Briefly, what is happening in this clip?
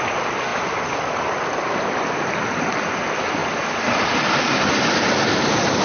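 Small sea waves washing in among shoreline rocks and breaking against them, swelling and ebbing.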